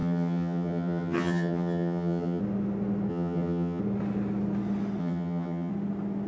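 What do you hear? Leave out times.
Refrigerator running with its door open: a steady low hum.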